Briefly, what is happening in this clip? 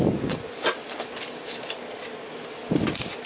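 Scissors and a paper sticker sheet being handled on a table.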